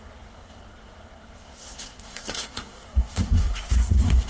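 Trading cards handled with nitrile-gloved hands: light clicks and rustles of cards against plastic card stands, with several dull low thumps on the table about three to four seconds in.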